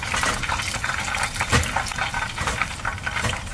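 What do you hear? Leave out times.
Battered squid deep-frying in hot oil: a steady crackling sizzle with scattered pops and a few louder knocks. This is the first of two fries.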